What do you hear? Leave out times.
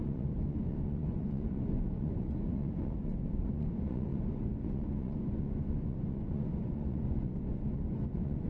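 Airliner cabin noise of an Akasa Air Boeing 737 MAX heard from a window seat beside the engine: the steady drone of the CFM LEAP-1B engine and rushing airflow during descent, with a constant low hum under it.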